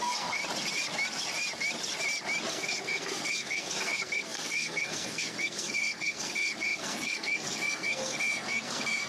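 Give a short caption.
Steam roller running along under its own steam.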